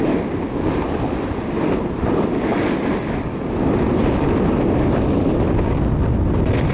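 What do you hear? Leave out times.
Wind rushing over a moving microphone as a skier descends a groomed run, with skis hissing over packed snow.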